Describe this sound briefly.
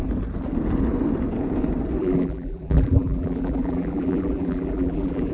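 Mountain bike ridden fast down a dirt trail: a steady rush of knobby tyres rolling on dirt and of air past the camera, broken by a few sharp knocks and rattles from the bike as it hits bumps.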